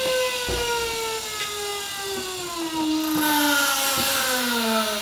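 Car lift lowering: a steady whine that falls slowly in pitch throughout, with a few sharp clicks and a hiss that swells about three seconds in.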